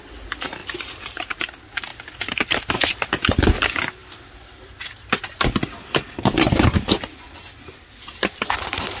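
Baby chinchilla scampering over a paper floor covering: light, quick patter and paper rustling, louder around two and a half to three and a half seconds in and again around six and a half seconds in.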